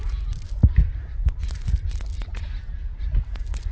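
Nylon fishing net rustling as hands pick through the mesh, with scattered small clicks and one thump about half a second in.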